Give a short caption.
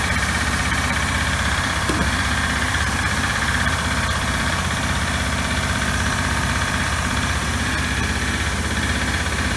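Steady machine hum with a faint high whine above it, the even drone of a motor running without pause.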